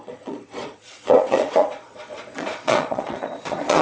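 Wooden shelf being slid into the housing joints of a small wooden cupboard: wood rubbing and knocking as it is pushed home in a close-fitting joint, in an irregular run of scrapes and knocks, the loudest near the end.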